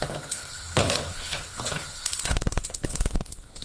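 Gas hob burner being lit with an electric spark lighter. A knock about a second in, then a rapid run of spark clicks for about a second, then the steady hiss of the burner once the gas catches.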